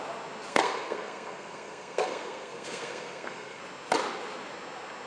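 Tennis ball struck back and forth by racquets in a rally: four sharp pops a second and a half to two seconds apart, with fainter knocks between, each echoing in the indoor court's hall.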